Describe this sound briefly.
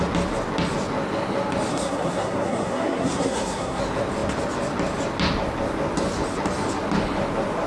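Chalk writing on a chalkboard: faint scratching strokes with a few sharper taps of the chalk against the board.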